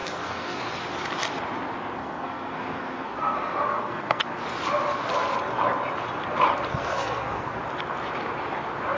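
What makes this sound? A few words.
dog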